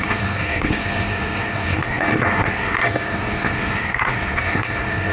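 Scattered sharp clicks of computer keys and a mouse, irregular and unevenly spaced, over a steady background hum.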